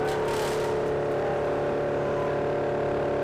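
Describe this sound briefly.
Wood chipper running steadily at constant speed, a loud even mechanical drone.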